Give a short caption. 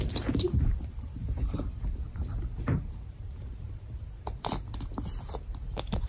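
A ferret chewing and licking, faint.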